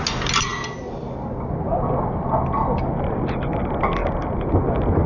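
Climbing hardware, a carabiner or hook, clinking against a metal truss tower during a climb. Two sharp clinks come in the first second, then lighter scattered ticks over a steady low noise.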